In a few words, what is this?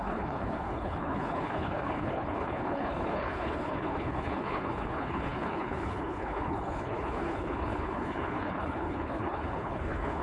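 jet engine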